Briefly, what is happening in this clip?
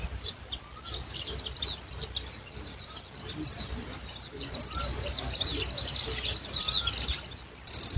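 Baby birds in the nest begging.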